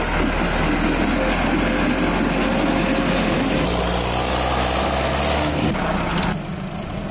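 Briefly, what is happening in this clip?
Diesel tractor engines running hard under load.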